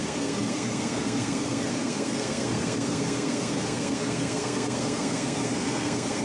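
Steady machinery drone of a ship's running inert gas generator plant, a dense even noise with a low hum underneath.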